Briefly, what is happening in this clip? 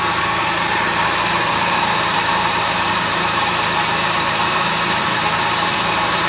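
Electric motor driving a VW Beetle manual transmission in first gear with the wheels off the ground, a steady whir with gear noise as the axle spins.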